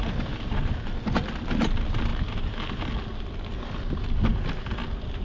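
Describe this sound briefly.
Riding noise from a mountain bike on a dirt trail: wind buffeting the microphone and tyres crunching over dirt and gravel, with small knocks and rattles from the bike.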